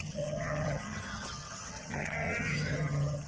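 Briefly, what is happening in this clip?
A flock of sheep bleating, the calls overlapping, with two main bouts of calls.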